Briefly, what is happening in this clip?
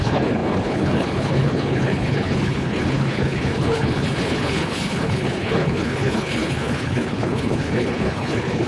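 Loaded covered hopper cars of a freight train rolling past at speed: a steady rumble of steel wheels on the rails, with occasional clicks as wheels cross the joints.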